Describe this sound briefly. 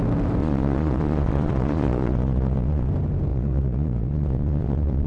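KTM 890 Duke R's parallel-twin engine pulling at road speed.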